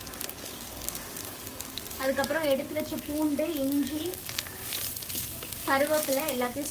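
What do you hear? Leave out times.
Chopped shallots, grated coconut and garlic frying in oil in a clay pot, crackling steadily as a wooden spatula stirs them.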